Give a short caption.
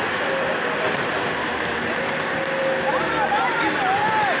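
Distant shouts and calls of players on a soccer field, heard a few times over a steady background noise.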